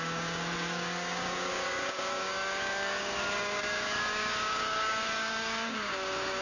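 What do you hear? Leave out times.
Classic Mini race car's engine heard from inside the cabin at racing revs.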